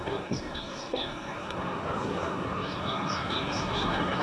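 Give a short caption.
Small electric utility cart driving.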